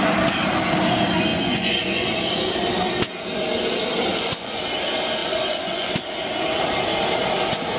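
Steam locomotive, the GWR Hall class 4-6-0 No. 4965 Rood Ashton Hall, moving slowly past at close range with a steady, rough hiss of steam. A few sharp knocks stand out, each a second or more apart.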